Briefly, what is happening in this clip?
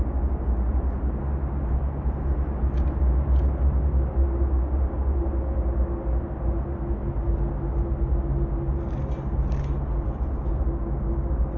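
Steady low rumble of distant road traffic, with a few faint high bird chips and light clicks scattered through it.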